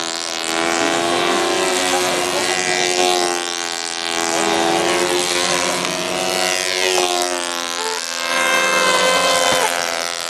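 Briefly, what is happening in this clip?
Small engines of several radio-controlled model biplanes buzzing overhead at once. Their pitches rise and fall, and the sound swells and fades as the planes circle and dive.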